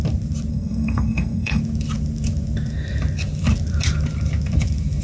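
Scattered plastic clicks and taps as the side cover of a small plastic battery chainsaw is handled and fitted back on by hand, over a low steady hum.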